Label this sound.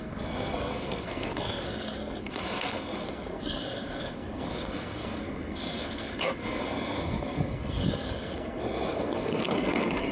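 footsteps in snow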